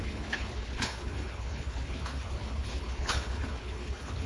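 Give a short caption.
Hydraulic floor jack being pumped by its handle as it lifts the truck.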